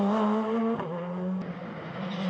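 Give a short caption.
Škoda Fabia R5 rally car's turbocharged 1.6-litre four-cylinder engine at full throttle, its pitch climbing as it accelerates with a brief break at a gear change.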